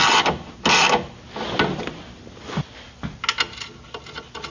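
Socket ratchet driving bolts: two loud bursts of rapid ratchet clicking in the first second or so, then lighter, scattered clicks from about three and a half seconds in.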